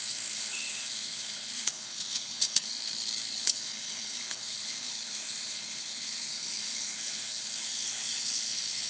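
Steady buzzing hiss, with four sharp clicks a little under a second apart in the first half.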